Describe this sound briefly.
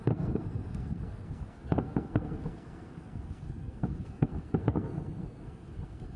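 Aerial firework shells bursting one after another in a rapid, irregular series of booms, heard from over a kilometre away. Wind rumbles on the handheld camera's microphone underneath.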